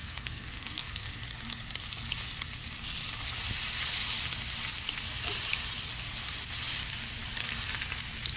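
Seasoned fish fillets sizzling and crackling in hot olive oil in a cast-iron skillet. The sizzle grows louder about three seconds in, as a second fillet is laid into the oil.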